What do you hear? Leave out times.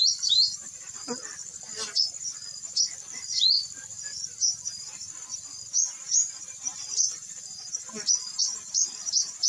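Sunbird calling.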